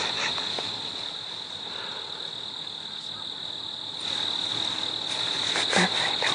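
A steady, high-pitched insect chorus that fades in the middle and comes back stronger, with a few soft clicks and rustles near the end.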